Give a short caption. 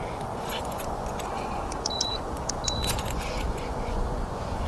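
Steady low rumble of wind on the microphone, with a few sharp clicks, while a small largemouth bass is reeled in on a spinning rod.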